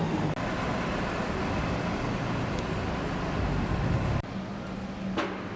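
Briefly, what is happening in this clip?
City bus engine and street traffic as a DART transit bus drives past.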